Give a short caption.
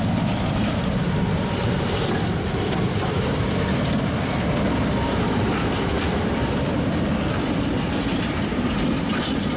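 A BB 63000-class diesel locomotive runs with a short train of open tourist cars rolling slowly past. The engine drones steadily while the wheels click and knock over the rail joints and points.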